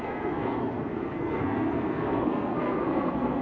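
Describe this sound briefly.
Gulfstream business jet on approach with its gear down: the noise of its twin rear-mounted Rolls-Royce BR710 turbofans, a steady rush with a thin high whine over it, growing louder as the jet comes nearer.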